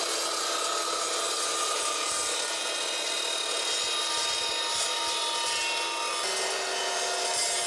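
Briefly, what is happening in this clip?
Evolution S355MCS 14-inch dry-cut metal chop saw running under load, its blade cutting through rusty 2x3 rectangular steel tubing with an eighth-inch wall.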